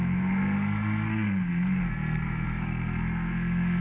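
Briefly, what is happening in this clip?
Ducati ST3s V-twin motorcycle engine running at steady riding revs under a constant rush of wind and road noise.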